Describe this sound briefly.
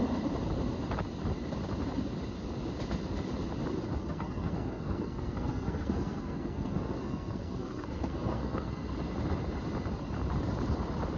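Passenger train running at speed, heard from an open carriage door: a steady rumble of wheels on the rails.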